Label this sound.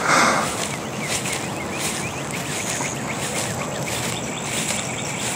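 footsteps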